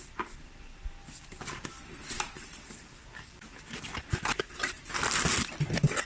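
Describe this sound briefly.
Hands handling a cardboard product box.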